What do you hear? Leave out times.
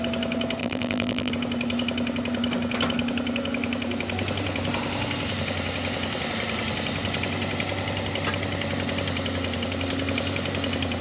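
Doosan DX220 excavator's diesel engine running steadily with a rapid, dense pulse.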